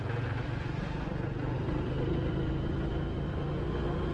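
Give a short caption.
Motorcycle engine running steadily while riding a rough dirt track, with road and wind noise.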